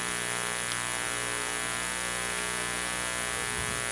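Steady electrical mains hum and buzz, with many evenly spaced overtones and no change in level.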